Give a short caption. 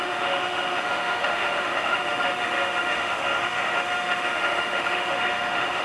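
Arboga 6008M drill press running steadily, its motor and spindle drive giving an even whine made of several held pitches.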